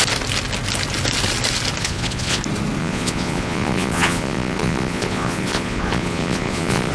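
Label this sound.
plastic bag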